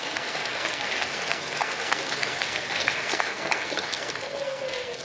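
Audience applauding with steady clapping that dies away near the end.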